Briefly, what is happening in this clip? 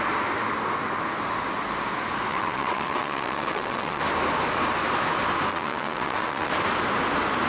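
Steady outdoor street ambience.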